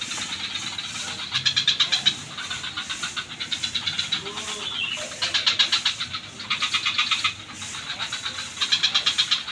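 Frogs calling in a swamp chorus: several loud trains of rapid, clicking pulses, each under a second long, rise above a steady background of fainter calls.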